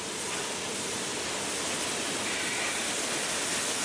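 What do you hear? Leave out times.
Steam locomotive 01 1075, a German class 01.10 express engine, moving through the station.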